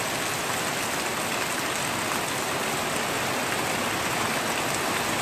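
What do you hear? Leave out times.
Heavy rain falling steadily, with water pouring off a roof edge.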